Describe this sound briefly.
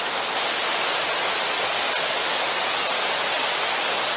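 Steady rushing of the Brooks River running below the falls: an even hiss of water with no breaks or changes in level.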